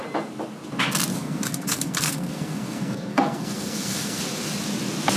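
Kitchen clatter of earthenware pots and metal utensils: a quick run of clinks and knocks about half a second in, then a couple of single knocks, over a steady low hum.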